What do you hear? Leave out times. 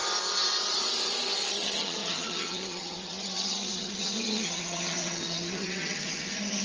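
Several racing karts' engines running on the track together, their pitch rising and falling as they accelerate and go past.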